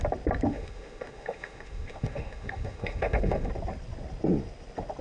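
Water lapping against a fishing boat's hull with wind on the microphone, a low rumble loudest at the start, broken by a few small knocks and short faint sounds.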